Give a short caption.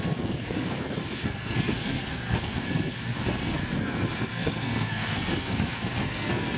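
Diesel tractor engines running steadily, a continuous drone with a thin high whine over it for much of the time.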